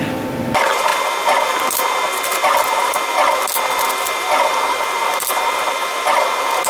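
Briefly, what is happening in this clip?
Automatic wire stripper stripping insulation off thin hookup wire.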